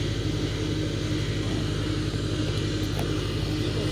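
Fire engine's engine idling with a steady, low, even hum.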